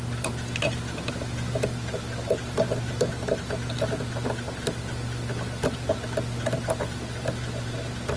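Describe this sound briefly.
Black plastic spudger scraping and picking at the small metal contacts on an Olympia InfoGlobe's base, a string of faint, irregular scratches and little clicks, done to clean a dirty, poorly making contact. A low steady hum runs underneath.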